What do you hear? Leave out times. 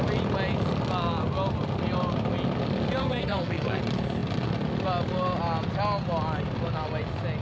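A pack of racing lawn mowers, their small engines running hard around a dirt oval track.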